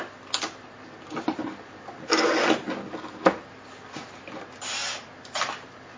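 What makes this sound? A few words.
electric screwdriver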